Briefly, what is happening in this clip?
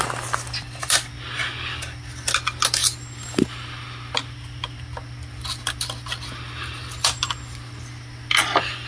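Scattered clicks and light knocks of a screwdriver and plastic engine-bay trim being handled and worked loose on a BMW E46, over a steady low hum.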